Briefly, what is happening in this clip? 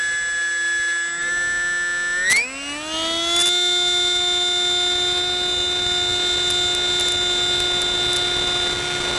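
Parkzone F-27Q Stryker's electric motor driving its pusher propeller.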